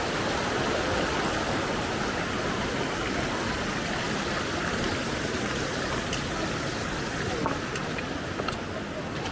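Mountain stream running over rocks as a steady rush of water. Near the end there are a few short sharp knocks.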